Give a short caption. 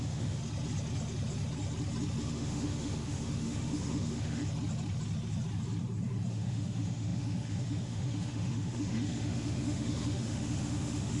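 LS V8 in a swapped Camaro idling steadily, warmed up to about 160 degrees.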